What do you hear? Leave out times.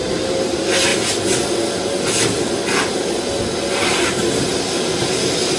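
Shop vacuum or dust extractor starting up.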